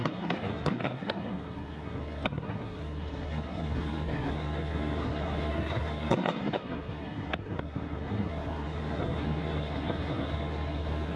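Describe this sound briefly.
Aerial firework shells bursting in a display.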